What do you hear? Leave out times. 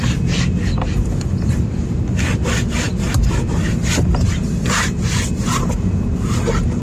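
Microfiber cloth wiping over the plastic trim of a car door in a run of quick rubbing strokes.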